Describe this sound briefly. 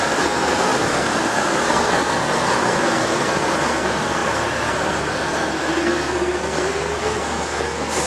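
Metro-North electric multiple-unit commuter train pulling out of the station.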